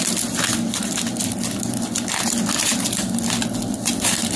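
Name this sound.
aluminium foil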